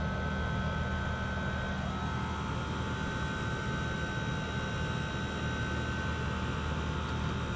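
Rooftop refrigeration condensing units running: compressors and condenser fans make a steady mechanical hum, with a few constant whining tones over the drone.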